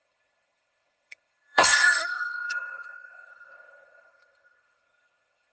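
A single 9 mm shot from a Taurus G2C pistol, the first round fired through the new gun, followed by a metallic ringing that fades over about two and a half seconds. A faint click comes just before the shot.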